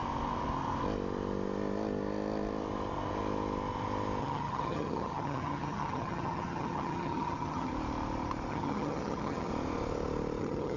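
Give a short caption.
Four-stroke trail motorcycle engine running under way, its revs rising and falling again and again.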